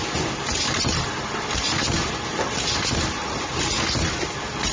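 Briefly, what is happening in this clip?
Rat trap glue-board making machine running, its conveyor and air-driven cylinders making steady mechanical noise.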